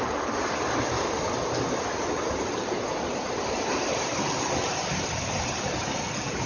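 Ryko Voyager II rollover car wash running over the car, heard from inside the cabin: a steady rush of water and machine noise against the body and glass.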